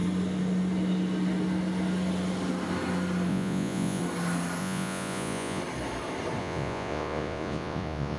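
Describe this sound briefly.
Diesel trains running through a station.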